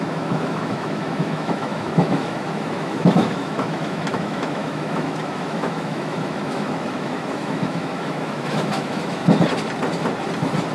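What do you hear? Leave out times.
London Underground A Stock train running along the track, heard from its driving cab.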